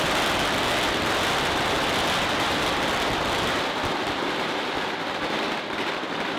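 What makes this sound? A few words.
firecrackers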